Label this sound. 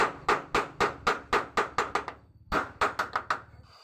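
hammer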